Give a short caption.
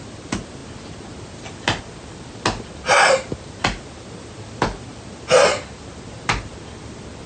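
Dog coughing with kennel cough.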